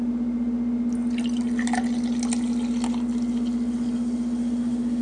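Carbonated kiwi-and-salt Fanta being poured into a cup, splashing and fizzing, loudest between about one and three seconds in. A steady low hum runs underneath.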